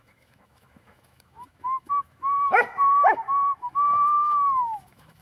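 A person whistling: a few short notes on one pitch, then a long held note that drops off at the end. Airedale terriers give two sharp yelps in the middle of it.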